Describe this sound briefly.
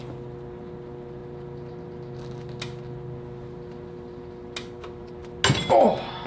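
Small clicks of wire under strain as a soldered heat-shrink butt connector is pulled by hand in a bench vise, over a steady hum.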